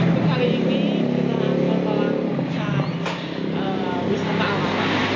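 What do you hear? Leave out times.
A woman speaking, with a vehicle engine running steadily underneath her voice.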